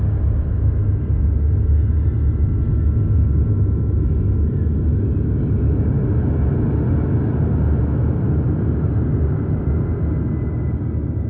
Mannesmannufer, Düsseldorf, Deutschland - KIT, exhibition hall, installation sonic states
Inside the main part of the underearth KIT exhibition. 2013.
soundmap nrw - social ambiences, art spaces and topographic field recordings
Düsseldorf, Germany, 9 February 2013, ~14:00